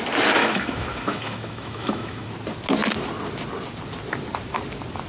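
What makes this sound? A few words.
guinea pig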